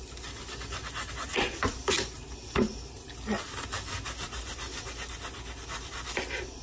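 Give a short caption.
A kitchen knife trimming and peeling an onion held in the hand: soft rubbing and scraping of the skin.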